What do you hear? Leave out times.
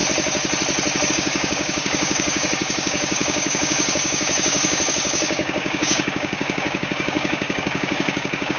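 Homemade engine-driven table circular saw running steadily while ripping coconut-wood planks. The engine drone holds level, and a high hiss from the blade cutting drops away and returns a few times as boards are fed through.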